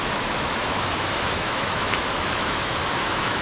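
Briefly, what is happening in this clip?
Steady rushing of a mountain stream, a constant hiss of fast water with no change through the stretch.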